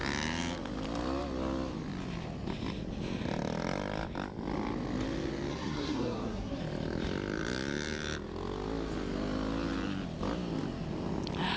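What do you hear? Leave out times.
Yamaha WR250R's 250 cc single-cylinder four-stroke engine revving hard, its pitch rising and falling again and again as the rider throttles and shifts at race pace, heard up close on the bike. Short knocks and rattles from the bike and track are scattered through it.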